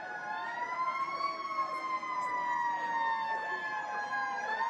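Fire truck siren wailing on an approaching tower ladder truck: the pitch climbs about half a second in, sinks slowly over the next few seconds, then starts to climb again near the end.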